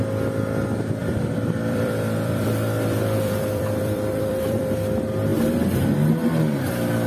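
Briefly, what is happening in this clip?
Fishing boat's motor running steadily.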